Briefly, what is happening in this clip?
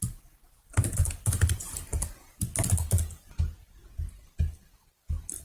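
Computer keyboard typing.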